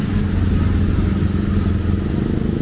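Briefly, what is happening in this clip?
Rainy city street traffic.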